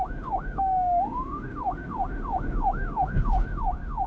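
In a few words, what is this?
police siren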